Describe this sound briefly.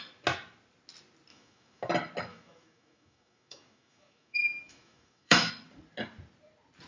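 Steel tire iron clanking against a car wheel's lug nuts as it is fitted on and turned to loosen them.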